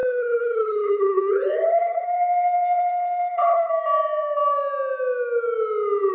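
A siren wailing: a clean tone that slides slowly down in pitch, then sweeps quickly back up and holds, twice.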